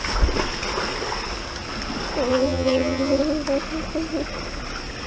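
Swimming-pool water lapping and sloshing right at an action camera held at the surface, with a faint steady high whine throughout. About two seconds in, a held, level, voice-like hum sounds for about two seconds.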